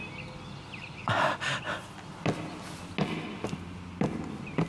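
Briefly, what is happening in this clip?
Footsteps climbing a wooden staircase.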